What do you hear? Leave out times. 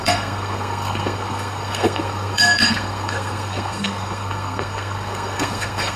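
Metal spoon clinking against dishes while eating.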